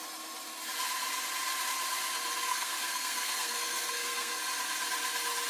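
Bandsaw cutting through a thick zebrawood blank: steady motor hum with the hiss of the blade in the wood, which grows louder about half a second in and then holds steady.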